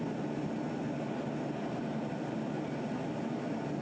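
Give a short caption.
Aircraft engine drone heard inside the passenger cabin.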